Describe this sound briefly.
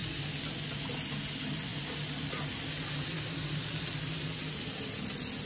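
Burgers sizzling steadily as they grill, over a steady low hum, with a few faint clicks.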